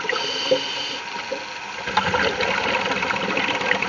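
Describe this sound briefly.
Underwater sound picked up inside a camera housing.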